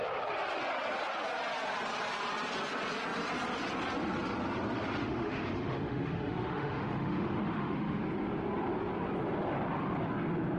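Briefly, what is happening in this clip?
Sukhoi Su-27/Su-30 fighter jet's twin turbofan engines running loud through a low display pass, the jet noise swelling and sweeping up and down in pitch as it goes by overhead.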